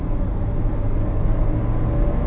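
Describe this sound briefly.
A 1995 Mercedes-Benz C180 (W202) with its 1.8-litre M111 four-cylinder engine accelerating under heavy throttle, heard from inside the cabin as a steady engine drone mixed with road noise. The pull is slow: the engine is weak at low revs and only makes its power above about 5000 rpm.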